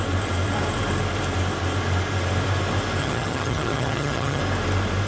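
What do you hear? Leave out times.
Vertical milling machine running with a larger end mill cutting deeper into a metal sleeve, mist coolant spraying on the cut: a steady low hum under an even hiss, with a faint high whine, unchanging throughout.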